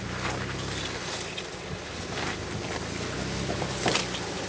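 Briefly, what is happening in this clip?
Jeep Wrangler Rubicon's engine running at low revs as it crawls over a rocky trail, the revs swelling and easing, with rocks knocking and crunching under the tyres.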